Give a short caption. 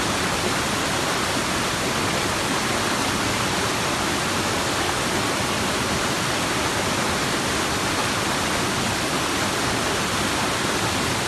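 Steady rush of flowing water from a nearby stream, an even hiss with no breaks.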